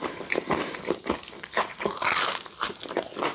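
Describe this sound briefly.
Close-miked chewing and crunching of a Pizza Hut Meat Lover's Melt, a crisp thin-crust folded pizza. Wet chewing clicks run throughout.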